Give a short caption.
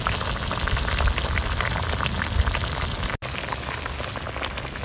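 Meat and vegetables sizzling in a small square skillet over a wood campfire, with scattered crackles and pops.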